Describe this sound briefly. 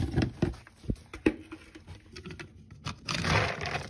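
Dry dog kibble rattling and scraping in a plastic food bin as a plastic scoop digs into it, with sharp clicks and clatters of plastic throughout.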